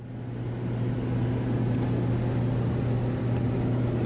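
A steady low mechanical hum that fades in over the first second and then holds level.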